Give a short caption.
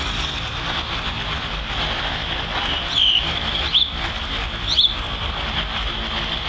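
Outdoor background noise: a steady low rumble under a steady high drone.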